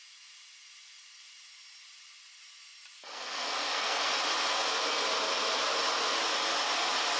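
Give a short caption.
Evolution EVOMAG75 magnetic drill running a 1-inch annular cutter through steel, its audio sped up so that it sounds thin and high with a faint whistling tone.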